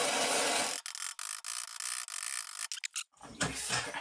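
Sievert handheld gas blowtorch on a Powergas cartridge burning with a loud, steady rushing hiss of flame as it heats a section of exhaust pipe, with a few brief breaks, then shut off about three seconds in. A short bit of handling noise follows near the end.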